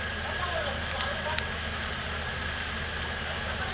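Steady low rumble of Nile cruise ship diesel engines running while the ships moor alongside each other, with indistinct voices in the background and a single sharp click about one and a half seconds in.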